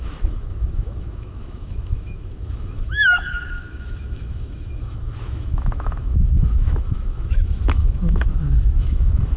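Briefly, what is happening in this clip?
Wind rumbling on the microphone.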